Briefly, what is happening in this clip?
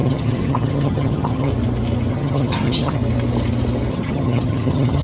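Water boiling hard in a stainless steel pot on a stovetop, a steady bubbling over a low hum, with a few light ticks.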